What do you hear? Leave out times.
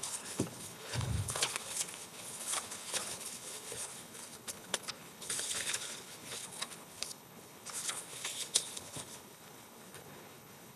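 Handling noise picked up by a lectern microphone: scattered clicks, knocks and rustles.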